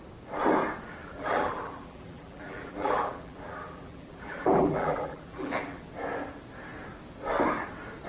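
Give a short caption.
Hard, rhythmic breathing of a man doing kettlebell snatches with a 28 kg bell.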